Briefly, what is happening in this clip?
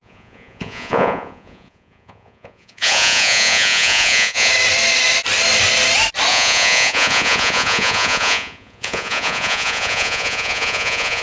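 Workshop sounds cut together with abrupt starts and stops.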